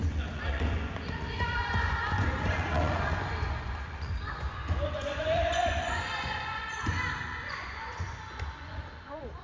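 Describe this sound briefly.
A basketball bouncing and thudding on a hardwood gym floor during play, with a few sharper thuds standing out. Players' shouts and calls echo through the large hall.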